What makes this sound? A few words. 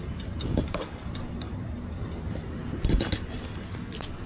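clicks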